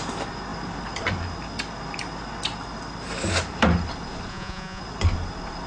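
Eating and slurping cup-ramen noodles from a small bowl held to the mouth, then a sharp clack of tableware set down on the table about three and a half seconds in, and a lighter knock a little later.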